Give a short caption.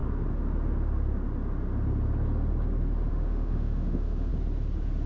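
Akrapovič exhaust on a VW Golf 8 R's 2.0-litre turbocharged four-cylinder, heard at the tailpipes while it is driven gently in Race mode.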